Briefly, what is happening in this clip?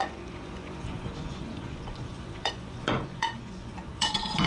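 Scattered clinks, knocks and scrapes of a metal utensil against a nonstick wok and a ceramic plate as stir-fried pork is scraped out onto the plate.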